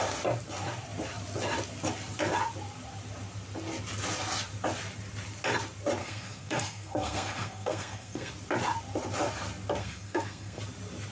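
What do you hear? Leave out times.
Wooden spatula stirring and scraping onion, ginger-garlic and spice masala frying in oil in a dark-coated kadai, with irregular knocks against the pan over a soft sizzle. The masala is being browned and kept moving so it does not stick to the bottom.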